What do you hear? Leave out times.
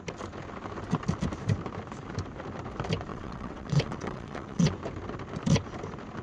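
Knife chopping onion on a wooden cutting board: irregular knocks, with rain pattering on the van's roof throughout.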